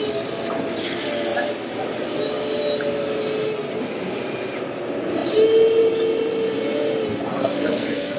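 Scale RC Volvo crawler excavator working its boom and bucket: a steady whine from its drive that shifts in pitch, stops and restarts, and is loudest about five seconds in. Two brief hissing rushes come about a second in and near the end.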